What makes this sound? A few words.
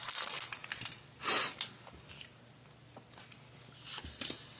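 foil wrapper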